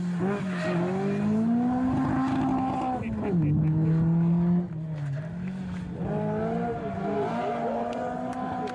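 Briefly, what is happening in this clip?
Classic Škoda rally coupé at racing speed.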